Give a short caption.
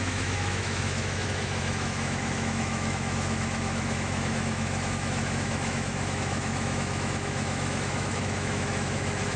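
Ursus C-360 3P tractor's three-cylinder Perkins diesel running steadily under load while pulling a mounted plough, heard from the driver's seat.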